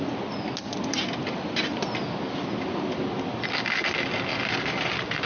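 Small stainless-steel hand-cranked coffee grinder grinding beans, making many small sharp clicks. The clicking grows dense and loud about three and a half seconds in, then cuts off suddenly just before the end.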